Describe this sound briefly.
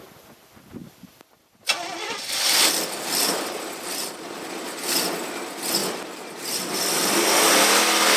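1985 Oldsmobile Cutlass 442 doing a one-wheel burnout.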